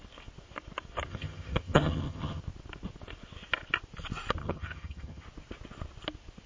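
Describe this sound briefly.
Close handling and movement noise: scattered clicks, knocks and rustles.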